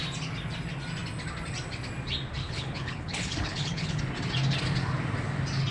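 Many small birds chirping together, a dense run of quick overlapping chirps, over a steady low hum.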